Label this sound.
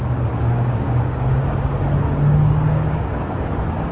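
engine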